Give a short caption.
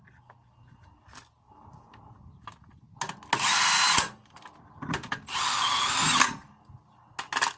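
Cordless impact wrench spinning on and tightening a van's wheel nuts to refit the wheel, in short runs.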